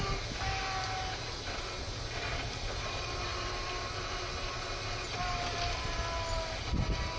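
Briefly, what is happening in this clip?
Golf cart driving slowly: a steady low rumble with several whining tones that slowly drift in pitch as the speed changes.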